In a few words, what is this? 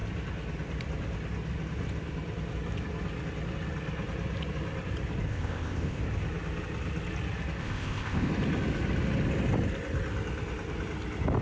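outboard motor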